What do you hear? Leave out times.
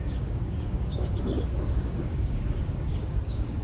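Steady low outdoor rumble, with short high chirps from small birds scattered throughout.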